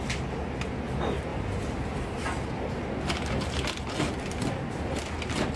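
Crinkling and short clicks of coloured paper and plastic straw pieces being handled and pressed into place, sparse at first and busier in the second half, over a steady low hum.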